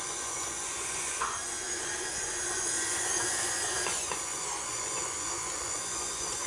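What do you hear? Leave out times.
KitchenAid stand mixer motor running steadily with a high whine as the paddle beats eggs into choux pastry dough in a glass bowl.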